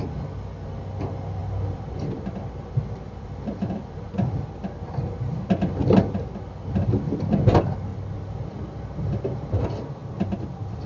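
A GMC Sierra 2500 pickup driving slowly over a bumpy field, heard from its bed: a steady low rumble with irregular clunks and rattles from the loose gear in the bed and the hitched trailer. The two loudest knocks come about five and a half and seven and a half seconds in.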